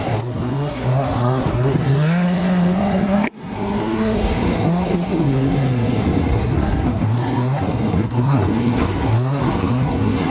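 Yamaha Enticer snowmobile's two-stroke engine revving while being ridden; its pitch climbs and falls with the throttle. The sound drops out for an instant about three and a half seconds in, then picks straight back up.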